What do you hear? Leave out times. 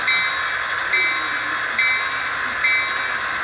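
Soundtraxx Econami sound decoder in an HO scale SD38 model locomotive, playing diesel locomotive sounds through its small onboard speaker.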